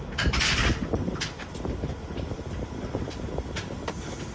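Plastic sheeting wrapped around a load of crushed cars crinkling and rustling as it is pulled by hand, in two loud bursts about a second in and near the end, with small crackles between them over a low steady rumble.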